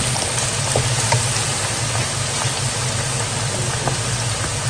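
Carrot strips deep-frying in hot oil in a wok: a steady sizzle and bubbling. There are a few light clicks of the metal spatula against the pan in the first second and a half, the loudest right at the start.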